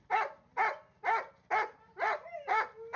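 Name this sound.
dog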